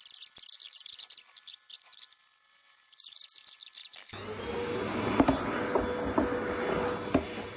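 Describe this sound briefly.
Two blocks of styrofoam rubbed hard against each other to shave and round them, a dense crackling squeak.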